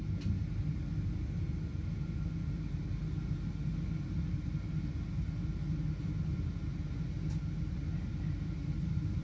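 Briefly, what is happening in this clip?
Passenger train running on the track, heard from inside the carriage: a steady low rumble, with a few faint clicks.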